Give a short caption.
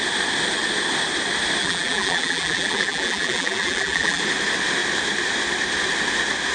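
Water pouring over a low weir, a steady rushing that does not let up.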